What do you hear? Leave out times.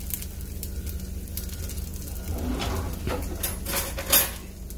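Gentle sizzle of a suji batter pizza base cooking in an oiled pan, with a few taps and scrapes of a spatula and fork against the pan.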